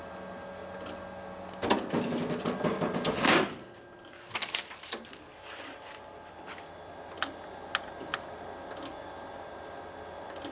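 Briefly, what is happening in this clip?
Large photocopier humming at idle with steady tones.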